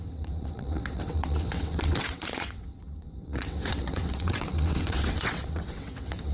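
A crinkly foil blind bag being handled and torn open by hand: irregular crinkling and tearing, louder in a few short bursts.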